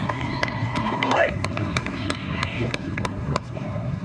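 Outdoor shouting and calling from many voices, several of them high-pitched children's voices, with a few held calls in the first second and a scatter of short clicks.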